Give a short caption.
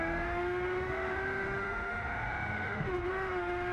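Onboard sound of a motorcycle engine under way on a race track, pulling up through the gears with its pitch rising in steps.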